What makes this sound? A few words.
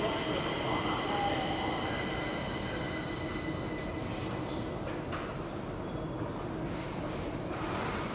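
subway train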